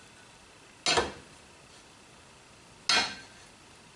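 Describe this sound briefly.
A steel drive shaft collar disc being set down on a steel plate.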